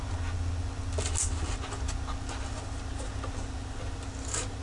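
Hands handling a plastic headlamp housing at its adjusters: one sharp plastic click about one and a half seconds in and a fainter tick near the end, over a steady low hum.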